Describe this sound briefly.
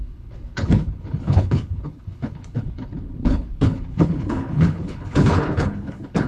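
Plantation shutters being handled and moved about by the truck bed: a string of irregular knocks and clunks.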